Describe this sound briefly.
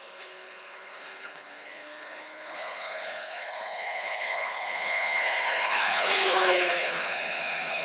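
Saito FA-80 four-stroke glow engine on a radio-controlled model Hawker Hurricane, flying in steady circuits.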